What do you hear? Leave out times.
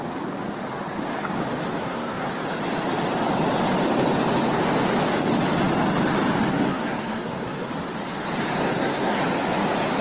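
Surf breaking on a beach.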